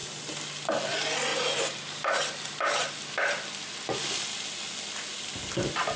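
Sliced mushrooms scraped off a wooden cutting board into a frying pan of onions and bell peppers: a string of sharp knocks and clatters from the board and the falling slices, with a cluster of knocks near the end, over a steady sizzle of the vegetables frying in olive oil.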